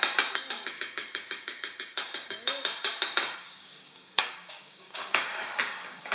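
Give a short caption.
Metal spoon clinking and scraping against a glass baby-food jar.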